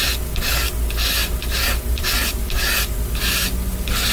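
Soft chalk pastel stroking across paper, a faint scratchy hiss repeated about twice a second.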